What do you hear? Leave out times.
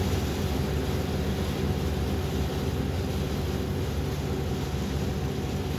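Kubota combine harvester's diesel engine running steadily under load as it harvests, crawling on its tracks through a muddy rice paddy.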